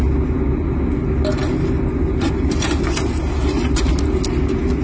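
Steady low mechanical drone of a running engine or machine, with several short light clicks and rattles over it.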